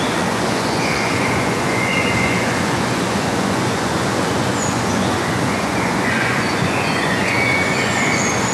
Soundscapes > Nature
Forest ambience 05
Stereo recording of forest with birds and cars in the background.
Bird, Birds, Birdsong, Day, Environment, Field-recording, Forest, Nature, Park, Peaceful, Traffic, Trees, Wind